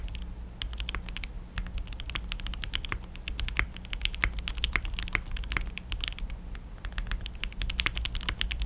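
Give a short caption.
Fast typing on a Portico mechanical keyboard with lubed and filmed Everglide Water King linear switches, ePBT 9009 keycaps and C3 stabilizers, silicone dampening fitted in the case: a dense, steady run of keystrokes.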